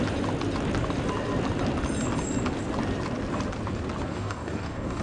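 Dubbed-in horse hooves clip-clopping on a street, many quick sharp clops over a steady low rumble of street and tram traffic.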